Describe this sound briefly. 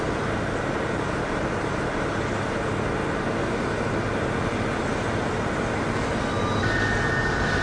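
Jet turbine noise: a steady, dense rushing drone over a low hum.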